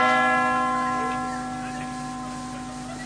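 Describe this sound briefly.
The New Year's midnight chimes (campanadas).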